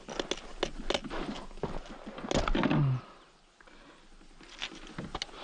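A run of sharp knocks and clicks from gear being handled on a plastic kayak, with a short creaking scrape about two and a half seconds in that slides down in pitch and cuts off, followed by a few lighter clicks.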